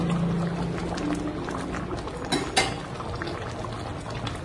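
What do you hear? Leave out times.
Fish-head and taro curry bubbling at a simmer in a metal kadai on a gas burner.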